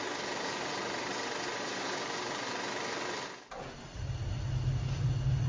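A steady hiss that stops suddenly, then a low, steady mechanical rumble like a motor running, with one sharp loud knock near the end.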